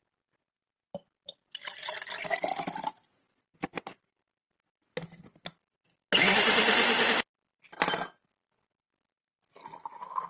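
Kitchen sounds in quick cuts: liquid poured into a bowl with a rising filling sound, clinks of a spoon and glass, then a small personal blender running loudly for about a second as it blends coconut flesh and water. Near the end the blended coconut drink is poured into a glass.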